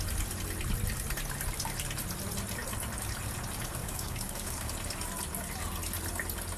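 A thin stream of water pouring onto a small model water wheel's paddles and splashing into a plastic tray, over a steady low hum from the small 6 V DC water pump that recirculates the water.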